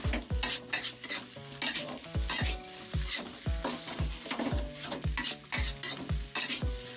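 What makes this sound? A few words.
stir-frying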